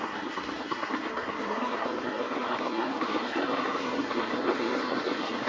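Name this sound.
background noise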